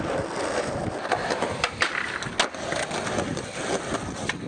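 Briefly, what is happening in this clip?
Skateboard wheels rolling over concrete and asphalt, with repeated sharp clacks of the board popping and landing. There is scraping as a board slides along a concrete ledge.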